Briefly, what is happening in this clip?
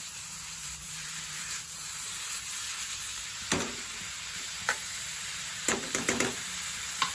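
Chicken pieces frying with onions and tomatoes in a metal kadai: a steady sizzle, with the spatula scraping and clicking against the pan as they are stirred.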